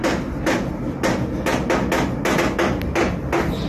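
Chalk writing on a chalkboard: a run of short, irregular taps and clicks, about three a second, as each letter is struck and stroked onto the board.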